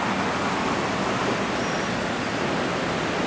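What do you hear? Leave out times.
Steady traffic and road noise of a car moving through city traffic, with no engine note standing out.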